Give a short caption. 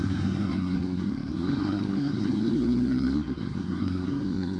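Honda Shadow 750 V-twin motorcycle engine running at low speed.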